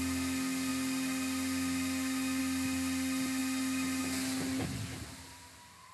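A rock band's amplified instruments holding one steady final chord with a low hum beneath it. It stops about four and a half seconds in and dies away.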